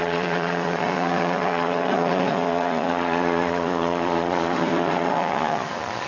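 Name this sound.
train horn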